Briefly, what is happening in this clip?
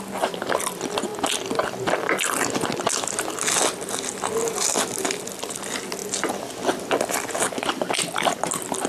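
Close-miked chewing and crunching of fried snacks and raw salad, with many sharp crunches.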